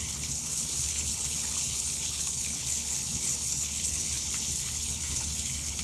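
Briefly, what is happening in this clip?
Garden hose running with a steady rushing hiss.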